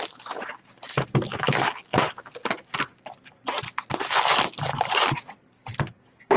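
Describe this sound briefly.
Plastic shrink wrap crinkling and tearing as sealed Upper Deck Artifacts hockey card boxes are unwrapped and opened. Irregular crackles and rustles come with a few sharp taps as the boxes and card packs are handled and set down on a glass counter.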